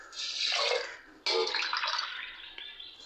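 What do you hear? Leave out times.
Water being poured from a steel bowl into a stainless steel tumbler, and each tumblerful tipped into a pressure cooker of soaked rice and moong dal.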